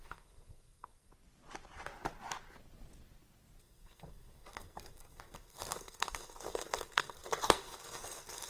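Plastic shrink-wrap on a cardboard hobby box crinkling and tearing as it is slit with a pocket knife and pulled off, in irregular crackles that get busier in the second half.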